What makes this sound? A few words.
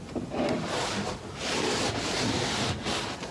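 cloth wiping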